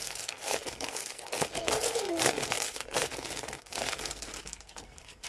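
Clear plastic wrapping crinkling in irregular crackles as a rolled diamond-painting kit is handled and unwrapped.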